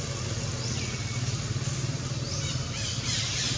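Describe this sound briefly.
A small engine running steadily, slowly fading.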